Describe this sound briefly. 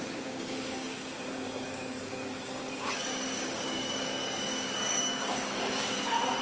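Roll-forming line for steel channel cable tray running with a steady hum, its circular cold-cut saw working on the formed channel.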